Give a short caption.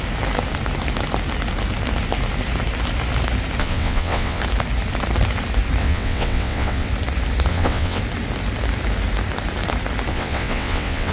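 Steady rain falling, with many close, crisp drop ticks over an even hiss and a steady low rumble underneath.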